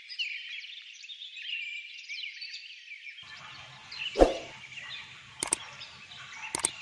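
Birds chirping and twittering in the background. A dull thud about halfway through, a couple of sharp clicks, and a ringing metallic clang just before the end.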